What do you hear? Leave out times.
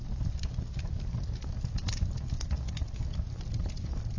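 Wood fire burning in a fireplace: a steady low rumble from the flames under frequent sharp crackles and pops from the logs.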